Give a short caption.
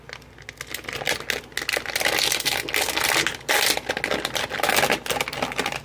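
Plastic packaging crinkling and tearing as a package is opened by hand, in irregular crackles.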